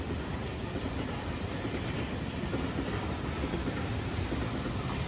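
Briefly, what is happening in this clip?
BNSF diesel freight train passing close by.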